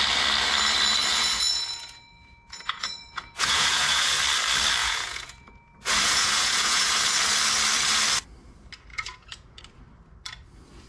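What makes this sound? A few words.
power tool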